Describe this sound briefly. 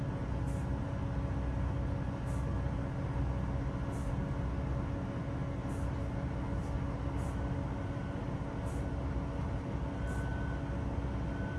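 A Class 166 Turbo diesel multiple unit running, heard from inside the carriage: the underfloor Perkins diesel and transmission give a steady drone.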